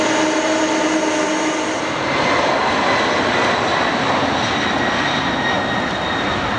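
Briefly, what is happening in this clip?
Four-engine jet airliner's turbofan engines.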